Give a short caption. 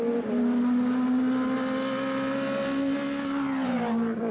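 Racing car engines at full throttle, accelerating hard out of a hairpin and up the hill.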